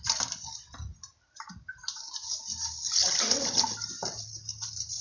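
Water splashing and sloshing in a basin as a live crab is washed and handled in it by hand, after a few light knocks and clatters in the first second or two.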